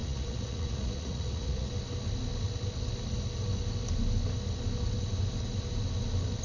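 Grizzly G0704 benchtop milling machine, converted to belt drive and run from a variable-frequency drive, with its spindle turning a drill bit fed by hand into 1-inch steel stock: a steady low hum with a thin high whine.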